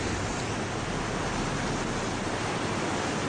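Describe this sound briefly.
Steady rush of sea water churned up at a ship's bow, with wind buffeting the microphone.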